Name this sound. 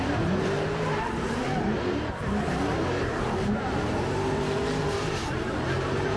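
drift car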